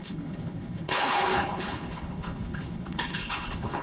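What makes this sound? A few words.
tin snips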